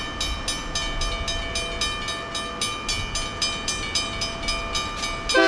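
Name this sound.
crossing bell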